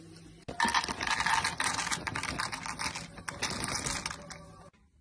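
Blanched almond halves frying in a pan, a dense crackling of many small clicks that starts suddenly about half a second in and stops abruptly near the end. Before it, only a faint low hum.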